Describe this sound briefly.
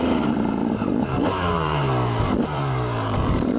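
A KTM 250SX two-stroke dirt bike engine under way.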